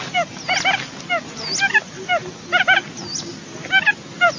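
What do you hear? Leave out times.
A chorus of short bird calls, each hooking upward in pitch. Several overlap at different pitches and repeat at irregular intervals. This is a trapping lure recording presented as barred buttonquail calling.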